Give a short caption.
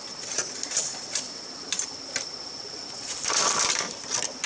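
A blade working a bamboo pole, trimming and splitting it: irregular clicks, knocks and short scrapes.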